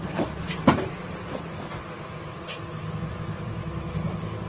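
Handling noise from a phone carried close against clothing: rubbing and a sharp knock about a second in, over a steady low hum.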